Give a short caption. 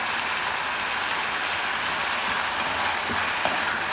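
Chopped onions and curry leaves sizzling in hot oil in a black wok, with a metal spoon scraping and clinking against the pan as they are stirred.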